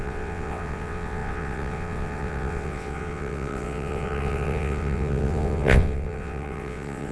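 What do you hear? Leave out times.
Nissan Skyline R32's twin-cam 24-valve turbocharged straight-six idling steadily.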